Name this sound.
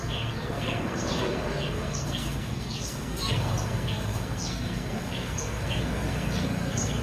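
bird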